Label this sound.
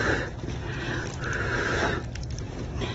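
blowing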